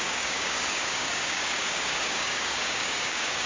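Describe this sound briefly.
Mountain stream rushing over boulders in small cascades of white water: a loud, steady rush with no breaks.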